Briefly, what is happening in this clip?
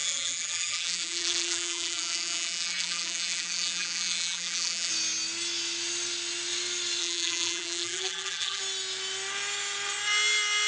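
Dremel rotary tool on a flexible shaft, with a metal cutting wheel, grinding through metal bolts to shorten them.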